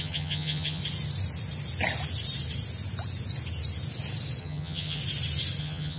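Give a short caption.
Steady high-pitched chorus of crickets and other insects, with trains of quicker chirping now and then, over a low steady rumble.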